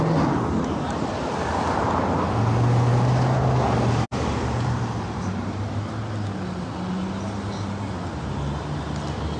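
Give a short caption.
Road traffic on a busy street: a steady wash of car engines and tyres.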